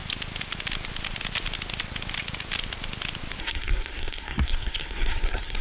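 Rockrider 6.3 mountain bike rolling down a leafy dirt forest trail, heard faintly through a helmet-mounted camera: light rattling and ticking, then, from about three and a half seconds in, three sharp knocks with dull thumps as it hits bumps.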